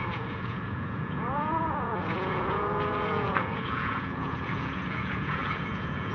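Cat meowing three times, each call rising and then falling in pitch.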